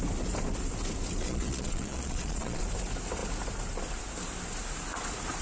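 Wind buffeting the microphone: a steady, uneven low rumble with a thin high hiss over it and a few faint clicks.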